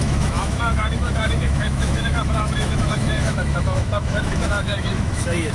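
Auto-rickshaw engine running steadily under way, a continuous low drone heard from inside the open cab, with road and traffic noise around it.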